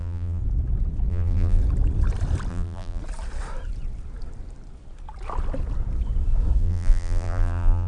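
Wind buffeting the microphone, a steady low rumble, with water lapping and splashing irregularly over it.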